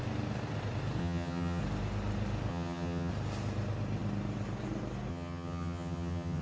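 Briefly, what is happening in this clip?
A Craftsman 12.5 hp riding mower and the 13.5 hp engine of the 60-inch Swisher pull-behind mower it tows, both running steadily while cutting long grass.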